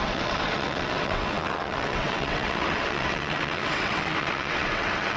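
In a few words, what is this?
jet engine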